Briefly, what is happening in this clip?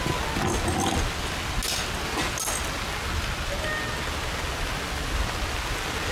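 Several sharp metal clicks and clacks as a high-pressure hose coupling is fitted and tightened by hand onto the brass outlet of an electric pressure-washer pump, over a steady hiss of rain.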